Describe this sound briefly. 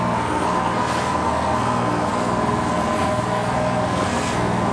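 Charter fishing boat underway: its engine drones steadily at cruising speed, with wind and water rushing past the hull.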